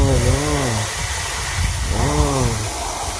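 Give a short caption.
Garden-hose pistol-grip spray nozzle jetting water onto a muddy toy truck.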